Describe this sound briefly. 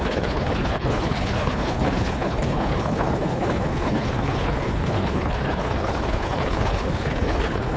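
Wooden roller coaster train running along its wooden track at speed: a steady rumble of the wheels on the track under heavy wind buffeting on the microphone.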